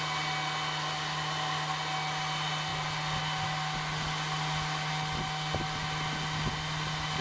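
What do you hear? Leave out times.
24-volt DC cooling fans in a shed's exhaust system, an attic fan and an inline duct fan, running with a steady whir and hum.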